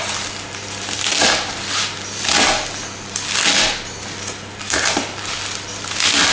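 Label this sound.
knife chopping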